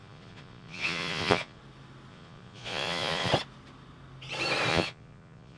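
Cordless drill boring bolt holes through plywood in short bursts. There are three runs of half a second to a second each, with the tail of another right at the start.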